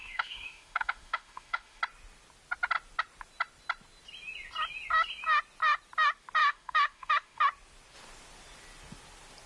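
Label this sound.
turkey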